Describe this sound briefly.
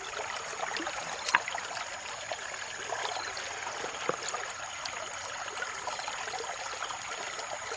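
Shallow stream water trickling steadily over rocks.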